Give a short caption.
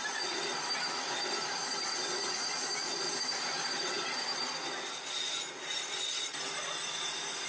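Metal lathe turning a cast-iron truck brake drum, a single-point tool cutting its inner braking surface with a steady, high-pitched ringing whine from the cut.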